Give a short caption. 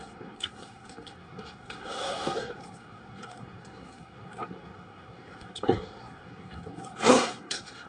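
Eating rice by hand: mouth-close chewing and fingers mixing rice on a plate, with scattered small clicks and three louder rustling bursts spread through it.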